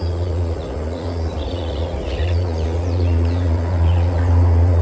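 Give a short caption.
Many small birds chirping and singing in short calls over a faint steady hum.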